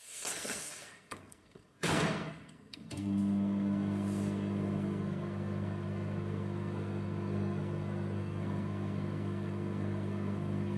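A brief rustle, a click and then a loud sharp clack in the first two seconds. About three seconds in, a microwave oven starts and runs with a steady electrical hum and fan noise while it excites a glowing gas discharge in a flask of low-pressure air.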